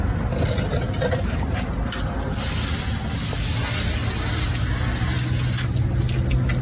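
Garden hose pistol-grip spray nozzle spraying water onto a boat hull for about three seconds, a hiss that starts and stops sharply, with a click just before it starts and another as it cuts off.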